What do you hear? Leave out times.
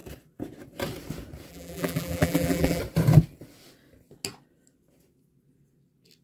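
Packing tape being picked at and torn off a cardboard shipping box, with irregular scratching, tearing and cardboard scraping.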